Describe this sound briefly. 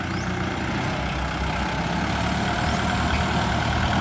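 Kubota turbo-diesel tractor engine running steadily under working load.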